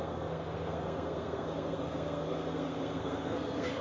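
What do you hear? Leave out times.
Class S10 diesel multiple unit rolling slowly past, its diesel engine running with a steady hum that grows louder as the power car comes alongside.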